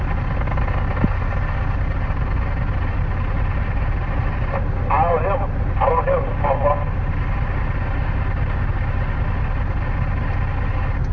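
Steady low rumble of an idling truck engine under the hiss of a Cobra CB radio. There are a couple of sharp clicks near the start, and a short burst of voice comes through the CB a little past the middle.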